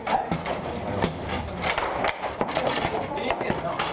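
Table-football game in play: the ball is struck by the plastic players and knocks against the table, making irregular sharp clacks, over voices.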